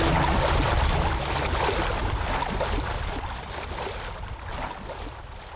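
Ambient water noise, an even hiss-like wash, fading out steadily to near silence.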